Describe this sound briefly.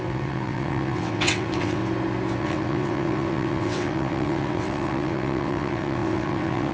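Microwave oven running with a steady hum.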